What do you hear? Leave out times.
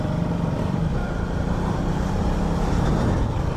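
A KTM Duke's single-cylinder engine running steadily on the move.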